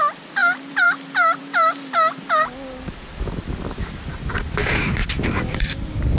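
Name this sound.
turkey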